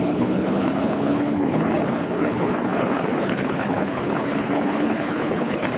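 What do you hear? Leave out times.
Bajaj Pulsar NS125's single-cylinder engine accelerating hard from a standing start.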